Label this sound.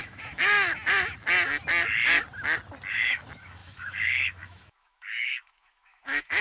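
duck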